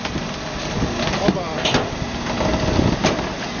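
Rear-loading garbage truck's compactor crushing a couch, over the truck's steady running noise, with several sharp cracks and snaps as the couch breaks up.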